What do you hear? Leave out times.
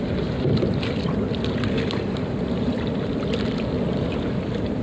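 Steady wind and water noise around a sit-on-top fishing kayak on calm water.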